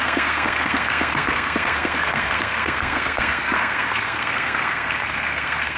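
Audience applauding, many hands clapping at once, slowly dying down toward the end.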